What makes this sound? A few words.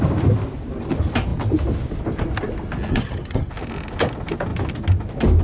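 thump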